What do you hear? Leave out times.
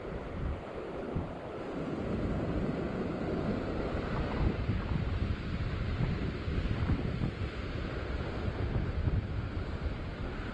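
Sea surf washing and breaking against a rock ledge, rising and falling in swells, with wind rumbling on the microphone.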